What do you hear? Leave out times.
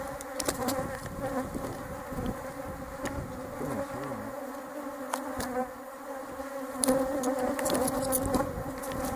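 Honeybees in flight around the hives, a steady many-voiced buzzing hum, with occasional light clicks.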